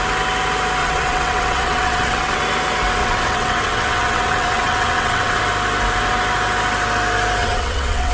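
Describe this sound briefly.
Honda Civic's swapped-in GSR B18C 1.8-litre DOHC VTEC four-cylinder idling steadily after starting right up on a new main relay.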